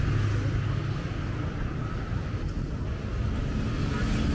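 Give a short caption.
Street traffic of motor scooters and cars passing close by, a steady low engine rumble.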